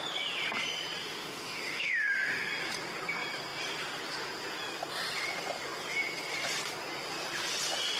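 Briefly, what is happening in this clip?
Forest ambience.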